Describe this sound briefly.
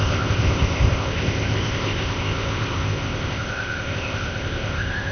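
Fishing boat's engine running steadily: an even low hum with a constant hiss of noise over it, unchanging throughout.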